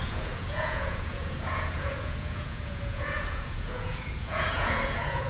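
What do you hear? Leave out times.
A young Labrador/Border Collie mix dog gives repeated short barks and yips, excited in play.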